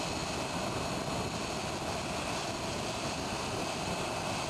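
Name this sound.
jet engine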